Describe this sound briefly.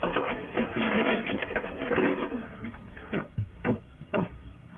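Long-handled snow brush sweeping and scraping snow off a car's roof.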